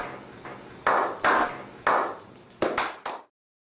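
Seven sharp hand claps, each with a ringing echo, spaced unevenly and coming quicker near the end, stopping about three and a half seconds in.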